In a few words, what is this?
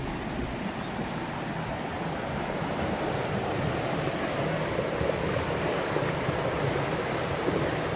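stream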